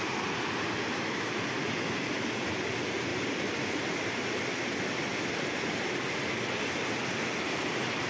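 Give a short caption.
Steady rushing of a rocky stream cascade, with whitewater pouring over and between boulders.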